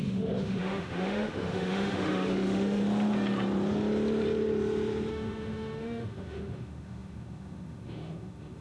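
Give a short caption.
Vintage sports-racing car engines running on a snow-covered ice track, the revs rising and falling as the cars slide through the turns.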